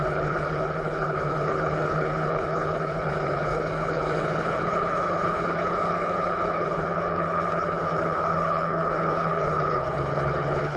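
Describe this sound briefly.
Blade 350 QX quadcopter's electric motors and propellers whining steadily, recorded by the camera on the craft itself, the pitch wavering slightly as the throttle shifts.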